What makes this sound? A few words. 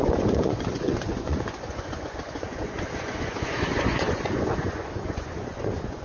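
wind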